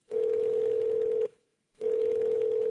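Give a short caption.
Telephone ringback tone through the handset.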